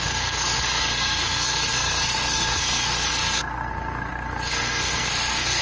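Iwata airbrush spraying paint in a steady hiss of air. It stops for about a second a little past halfway as the trigger is let off, then starts again.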